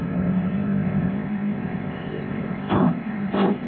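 A steady low mechanical hum, like an engine or machine running, with a couple of short sounds about three seconds in.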